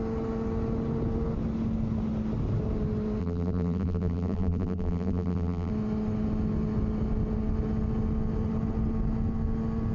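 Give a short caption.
Motorcycle engine running at a steady cruising speed, its note holding nearly level in pitch.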